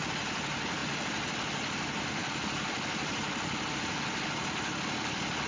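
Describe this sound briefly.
Band sawmill running steadily, its blade sawing lengthwise through a large teak log. The machine noise holds loud and even, with no pauses.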